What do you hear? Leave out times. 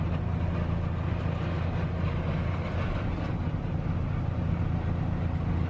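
1982 Mack R Series truck's diesel engine running steadily under load at cruising speed, heard from inside the cab as a constant low drone with road and wind noise.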